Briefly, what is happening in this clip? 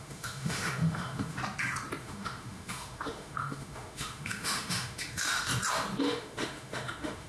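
Chewing and wet mouth smacks of someone eating soft battered fried tempeh with rice by hand.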